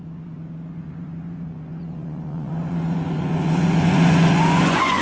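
Pickup truck racing flat out toward and past the listener, engine note steady and growing steadily louder, with rising tyre and dust rush. About five seconds in the engine pitch drops as the truck goes by.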